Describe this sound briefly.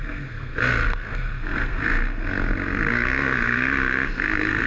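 A 2020 KTM 350 XC-F's single-cylinder four-stroke engine is ridden hard, its pitch rising and falling over and over through the gears. Scattered knocks and clatter come from the bike over the rough dirt.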